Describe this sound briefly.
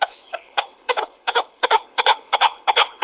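Chukar partridge calling.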